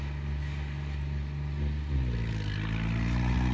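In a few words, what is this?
tractor engine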